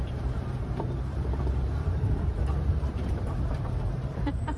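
Safari truck's engine running as it drives along, a steady low rumble with road noise, heard from inside the open-sided cabin. A few light clicks near the end.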